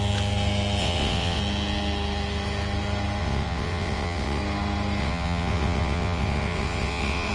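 Steady low mechanical drone of a running engine or motor, holding one pitch throughout. A faint higher whine comes in near the end.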